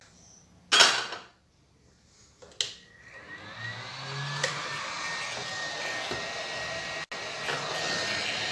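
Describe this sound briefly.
A hot-air rework gun blowing a steady hiss with a faint high whine, heating a surface-mount chip to desolder it from a laptop motherboard.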